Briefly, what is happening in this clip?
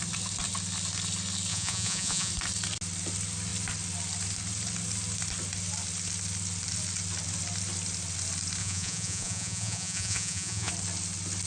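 Beef and sliced onions frying in butter in a frying pan.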